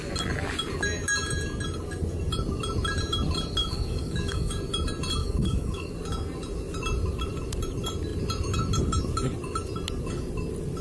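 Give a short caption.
Sheep on an alpine pasture bleating, with repeated bell-like clinks.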